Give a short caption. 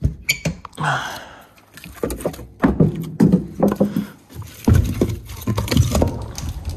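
Split firewood being loaded into a cast-iron wood stove: a run of wooden knocks and thuds as logs are set in against the iron.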